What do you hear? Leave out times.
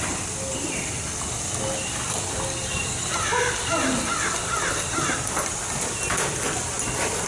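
Hoofbeats of a ridden horse moving at trot and canter over the soft sand footing of a covered riding arena, with short chirping calls in the background.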